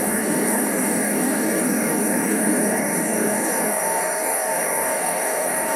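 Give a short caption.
Model freight train running on the layout: a steady mechanical hum and whir of the motor and of wheels rolling on the rails, with a couple of faint constant tones.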